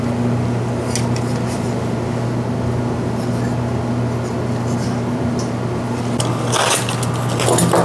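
Hands handling unboxed hardware and its packaging over a steady low hum: a few faint clicks, then two louder bursts of clatter and rustle about six and a half and seven and a half seconds in.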